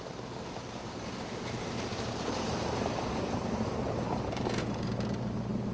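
A 1960 Rolls-Royce Silver Cloud drives past on cobblestones, its engine giving a steady low hum over the rumble of tyres on cobbles. The sound grows louder as the car comes close, peaks about halfway through, then eases off as it pulls away.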